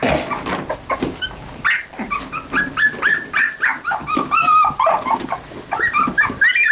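A litter of Keeshond puppies yelping and whining together: many short, high-pitched cries that overlap, the pups crying for their absent mother.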